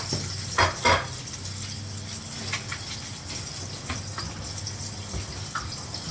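Cookware clanking three times within the first second or so, sharp metal knocks, followed by faint scattered clicks of handling over a low steady hum.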